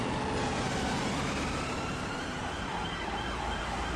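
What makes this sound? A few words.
siren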